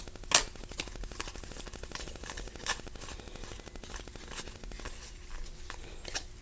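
2017 Donruss Optic football trading cards being flipped through by hand: a quick run of small clicks and slides of card against card, thinning out over the last couple of seconds.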